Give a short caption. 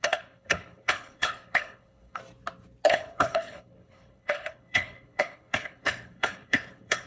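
A kitchen utensil knocks and scrapes against the rims of the containers as thick fruit jam is scooped from a blender cup into a jar.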